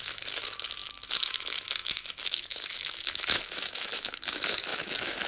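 Thin clear plastic bags crinkling and rustling with many small crackles as hands handle them and pull rubber figure erasers out of them.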